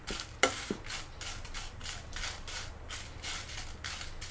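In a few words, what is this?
spoon stirring pan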